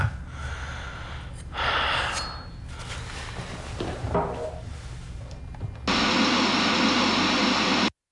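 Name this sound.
breathing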